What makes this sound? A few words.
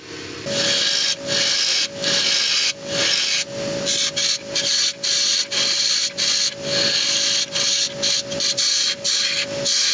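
wood lathe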